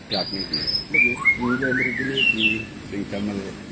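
Small birds chirping and whistling, a string of short rising and falling notes, busiest in the first three seconds, with low voices talking underneath.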